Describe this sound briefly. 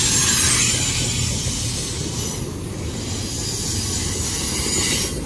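A CSX double-stack intermodal freight train passes close by: container cars roll past on steel wheels with a continuous high wheel squeal.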